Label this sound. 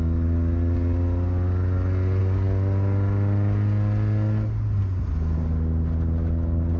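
car engine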